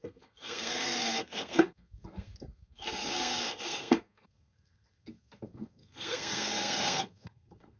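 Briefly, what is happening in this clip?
12-volt cordless drill-driver driving screws through the mounting plates of concealed cabinet hinges into plywood.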